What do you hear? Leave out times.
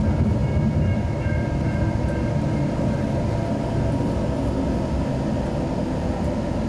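Steady running noise of a Sound Transit Link light rail car, heard from inside the passenger car.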